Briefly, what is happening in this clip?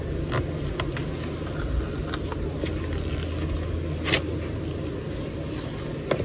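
Wooden Layens hive frames knocking and scraping as they are pushed back together, a scatter of sharp clicks over the steady low hum of the bee colony.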